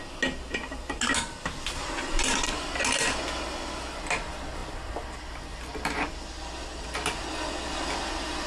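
Scattered metallic clicks and clinks as the copper still's column and clamp are handled and fitted onto the pot: about eight sharp knocks, the loudest cluster in the first three or four seconds, then fewer and softer.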